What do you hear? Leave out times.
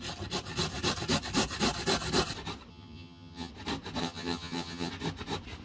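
Food being grated on a stainless steel box grater standing on a wooden cutting board.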